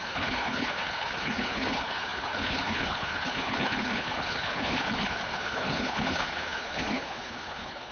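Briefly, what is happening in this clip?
Pendolino high-speed electric trainset (PKP Intercity ED250) approaching and passing at speed.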